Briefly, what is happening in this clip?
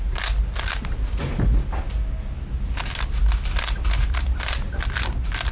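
A plastic 3x3 speedcube being turned quickly by hand: runs of rapid, irregular clicks as the layers snap round.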